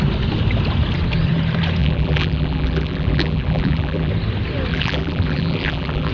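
Kayak out on open water: a steady wind rumble on the microphone with faint, scattered splashes and drips of water.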